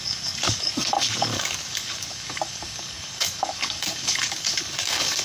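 Steel pole chisel (dodos) chopping into oil palm frond bases: sharp knocks, the loudest about a second in and others near the middle and end, with smaller clicks and rustles of fronds between.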